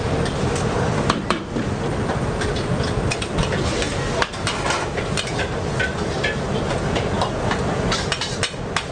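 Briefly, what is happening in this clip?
Noodles and bean sprouts sizzling in a large wok over a gas flame, with frequent sharp clanks and scrapes of a metal spatula against the wok as they are stirred.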